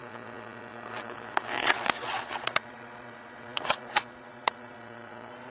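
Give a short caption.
A steady electrical hum.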